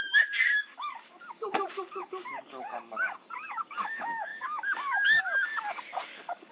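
A litter of young puppies whimpering and whining in a quick, overlapping run of short high-pitched cries: hungry pups calling for their mother to nurse.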